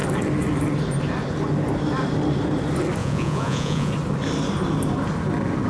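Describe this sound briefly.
Two Yorkshire terriers playing tug-of-war over a plush toy, with small whining dog noises, over a steady low hum.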